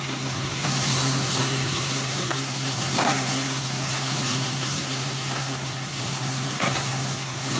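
Zucchini, peppers, eggplant and onion sizzling in hot oil in a frying pan while a silicone spatula stirs them, with a couple of sharp knocks of the spatula against the pan. A steady low hum runs underneath.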